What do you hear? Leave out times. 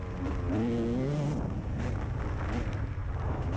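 TM 300 two-stroke motocross bike engine, heard from on board, revving hard and dropping off again and again as the rider opens and shuts the throttle through the lap, its pitch climbing and falling with each burst.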